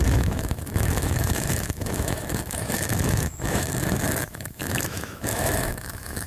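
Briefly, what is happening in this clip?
Short, rough beard stubble scratched and rubbed directly against a Tascam recorder's microphone capsule.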